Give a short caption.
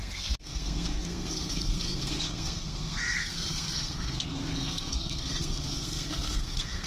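Outdoor ambience.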